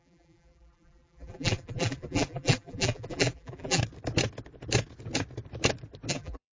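Odhner Model 8 pinwheel calculator being cranked quickly, a rapid metallic clatter with a loud clack about three times a second amid rattling clicks of the mechanism. The bent top cover is knocking against the internal mechanism as it turns. The clatter starts about one and a half seconds in and cuts off suddenly near the end.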